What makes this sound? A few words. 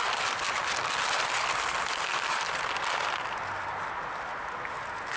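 plastic bag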